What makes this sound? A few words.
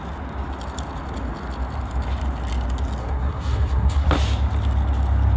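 rumble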